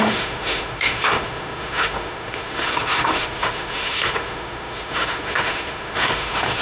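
Cardboard and paper being handled: a shoebox and a folded card booklet are moved and set down. The sound is an irregular run of short, quiet taps and rustles.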